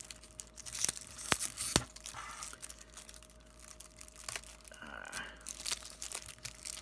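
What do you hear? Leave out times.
Clear plastic shrink-wrap being picked at, torn and peeled off a deck of trading cards.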